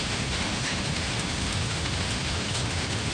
Via Belveduto, Castiglione del Lago, Perugia - Wind in the cornfield, some sounds from a building lot.
[Hi-MD-recorder Sony MZ-NH900 with external microphone Beyerdynamic MCE 82]